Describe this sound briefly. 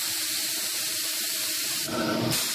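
CNC router spindle running with an engraving bit cutting lettering into composite sign material: a loud, steady hiss and whine.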